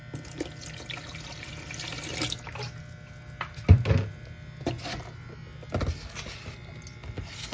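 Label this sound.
sink water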